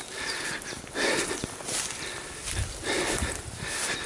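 Someone walking through dense shrubs and tall grass: irregular rustling and swishing as stems brush past, with soft footsteps and a few small snaps.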